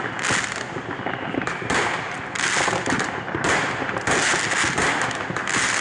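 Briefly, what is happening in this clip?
Fireworks and firecrackers going off without pause: a dense crackle of many overlapping bangs and pops.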